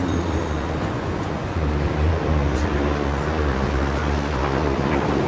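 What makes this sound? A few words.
engine hum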